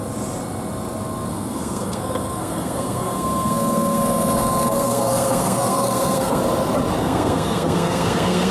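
Kintetsu 23000 series Ise-Shima Liner electric train pulling out of the station. A steady whine sounds as it gets under way, and its running rumble grows louder. From about halfway, its wheels click over the rail joints.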